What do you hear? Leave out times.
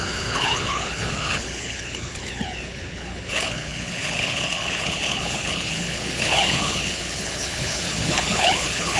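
Cordless drill running in repeated bursts as it bores into plywood form panels, its motor whine starting and stopping abruptly.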